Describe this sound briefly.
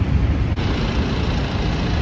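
Steady outdoor city traffic noise.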